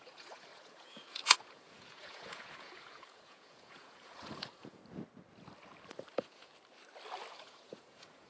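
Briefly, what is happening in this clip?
Gusty wind buffeting the microphone in uneven bursts, with a few sharp clicks on top.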